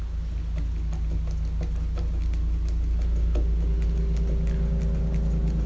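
Small, irregular clicks and ticks of a screwdriver turning a small screw into the plastic Tamiya TT-02 chassis at the motor mount, over a steady low hum.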